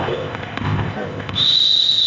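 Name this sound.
basketball game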